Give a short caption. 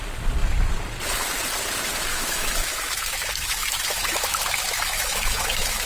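Running water trickling and pouring, with scattered light clicks and knocks throughout.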